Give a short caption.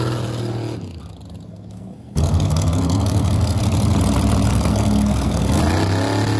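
Drag-racing engines at high revs, heard in a string of short clips joined by abrupt cuts. Loud steady engine running alternates with revs that climb in pitch as the vehicles accelerate.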